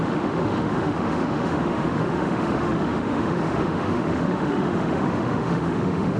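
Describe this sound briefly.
Steady, loud drone of airliner cabin noise: the engines and the rush of air heard inside the passenger cabin.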